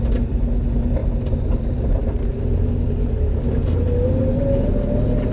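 Cammed Ford 5.0 V8 of a 1991 Mustang LX drag car running at low speed. The exhaust is open, with bullet mufflers dumped behind the doors, and it is heard loud from inside the cabin with a deep rumble. The revs rise a little about three and a half seconds in.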